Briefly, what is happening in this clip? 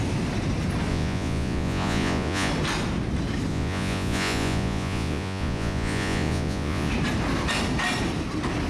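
Freight cars of a passing train (boxcars, covered hoppers and a tank car) rolling by. Steel wheels on rail give a steady rumble, with irregular clicks and clanks as the wheels cross rail joints.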